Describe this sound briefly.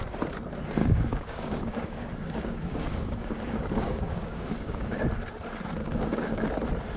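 Specialized Rockhopper mountain bike ridden along a dirt trail: steady tyre and riding noise, with frequent clicks and knocks as the bike rattles over bumps.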